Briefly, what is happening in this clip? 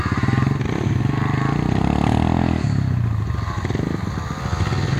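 Dirt bike engines revving, their pitch climbing and dropping again and again as the bikes accelerate and slow.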